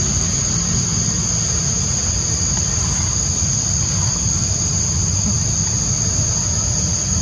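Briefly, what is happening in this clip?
Steady chorus of insects, a constant high-pitched buzz that holds unbroken throughout, over a low steady rumble.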